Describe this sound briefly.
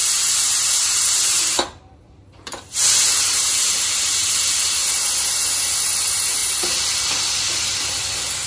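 Pressure cooker venting steam.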